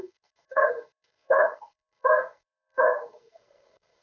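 A dog barking in a steady series, five short barks about three quarters of a second apart, faint.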